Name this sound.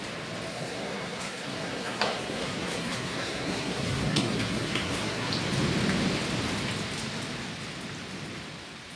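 rain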